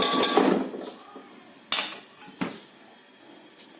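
A ceramic plate scraping over the rim of a metal pressure-cooker pot as chopped green coriander is tipped into cooked dal, followed by two sharp knocks about two and two and a half seconds in.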